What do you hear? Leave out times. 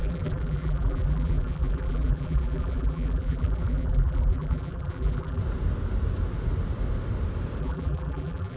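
Steady low rumble of a car's road and engine noise heard from inside the cabin while driving.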